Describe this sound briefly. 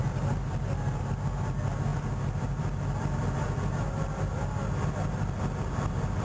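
Boat engine running steadily at low speed, a constant low hum.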